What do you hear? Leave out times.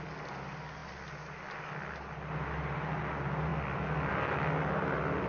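Piston engines of a four-engine propeller airliner, a Douglas DC-6, droning steadily in flight.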